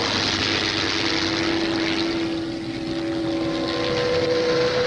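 A car approaching on a dirt road: engine running and tyres on gravel as a steady rush of noise, with a steady low hum alongside.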